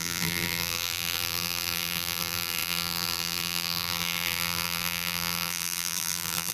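Handheld rotary tool with a sanding drum running at a steady high whine, grinding off the end of a diecast toy truck's axle to free the wheel. The grinding hiss gets stronger and a little louder about five and a half seconds in.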